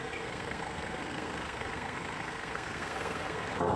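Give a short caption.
Vehicle engines idling quietly.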